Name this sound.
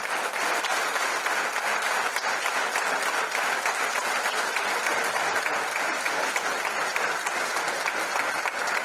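applause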